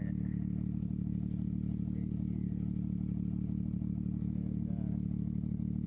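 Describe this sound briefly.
Car's V-type engine idling steadily and really loud, its exhaust pipe broken off and leaking just ahead of an oxygen sensor.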